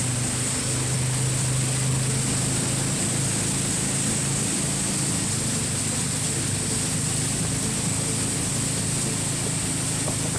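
Motorboat engine running steadily at towing speed, a low even drone, with the rush of the churning wake and wind.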